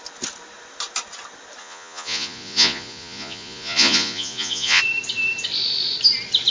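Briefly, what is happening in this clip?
Applewood chips poured from a plastic bag into a small metal pan, making sparse light clicks and rattles.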